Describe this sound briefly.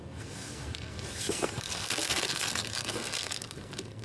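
Packaging crinkling and rustling as it is handled.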